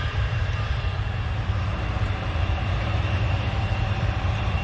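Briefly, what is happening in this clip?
Airbus A220's Pratt & Whitney PW1500G geared turbofan engines running at idle: a steady high whine over a constant low rumble.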